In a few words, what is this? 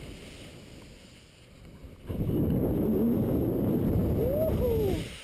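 skiing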